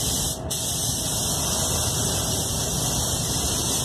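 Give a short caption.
Iwata Supernova spray gun hissing steadily as clear coat is sprayed.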